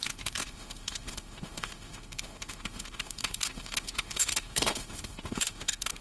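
Wrench clicking and clinking on the valve tappet adjusting screws of a Mopar flathead engine block as they are backed off: a scatter of light metallic ticks, with a few louder clinks past the middle.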